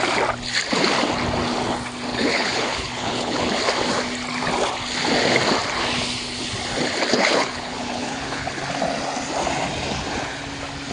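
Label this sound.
sea waves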